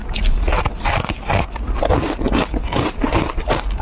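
Close-miked eating: biting and chewing a soft cake coated in dry crumbs, with a dense run of irregular crackling and crunching.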